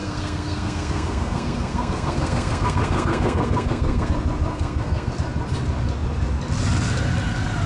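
Street noise in a market lane: motorcycle and scooter engines running over a low rumble, growing louder about three to four seconds in.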